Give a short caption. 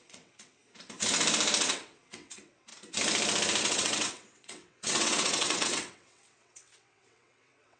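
Pneumatic impact wrench hammering lug nuts onto a wheel.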